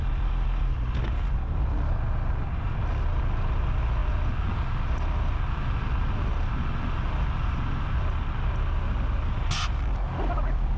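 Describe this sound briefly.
Cat wheel loader's diesel engine running, heard from inside the cab.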